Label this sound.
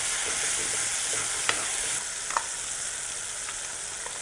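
frying food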